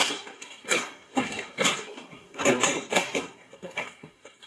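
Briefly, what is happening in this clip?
Dishes being washed by hand in a kitchen sink: cups, bowls and containers clattering and knocking together under a running tap.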